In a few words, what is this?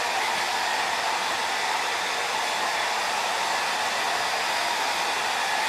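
hair dryer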